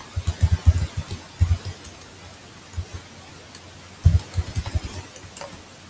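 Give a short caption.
Computer keyboard typing.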